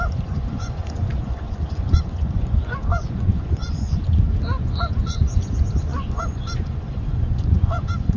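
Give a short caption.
Geese honking, many short calls scattered throughout, over a steady low rumble.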